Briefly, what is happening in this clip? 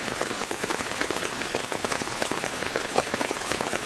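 Heavy rain falling steadily, with many close drop hits sounding among the general rush.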